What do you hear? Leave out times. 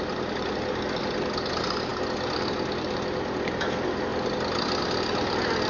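Engine of a tracked log loader running steadily as it moves in to pick up a log.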